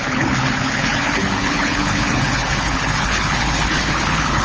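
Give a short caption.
Heavy truck's engine running at low speed as it creeps along, under a steady hiss of liquid spraying from a nozzle bar on its front bumper onto the road.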